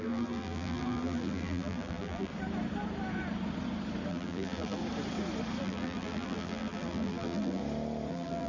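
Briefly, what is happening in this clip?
Tuned cars accelerating away one after another, their engines revving up through the gears in a series of rising pitch sweeps over a steady engine noise.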